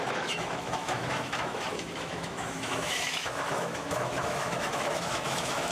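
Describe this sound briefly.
Broken concrete grinding, cracking and clattering under a Liebherr R944C excavator's steel bucket as it is worked into a rubble pile, a dense run of small cracks and knocks. The excavator's diesel engine runs steadily underneath.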